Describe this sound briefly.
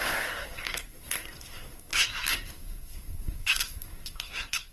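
Letter tiles of a word game being handled and laid on the board.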